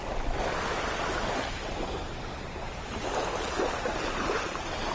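Small waves lapping and washing onto a shell-and-gravel shoreline, with wind rumbling on the microphone.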